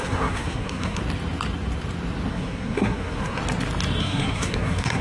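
Spoon stirring thickening glue-and-lens-solution slime in a glass bowl: faint squishing with scattered light clicks, and one sharper knock about three seconds in.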